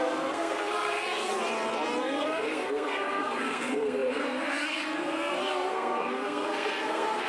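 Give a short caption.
A pack of 600-class race car engines running hard around a dirt oval, many engines sounding at once with their pitches rising and falling as the cars go through the turns.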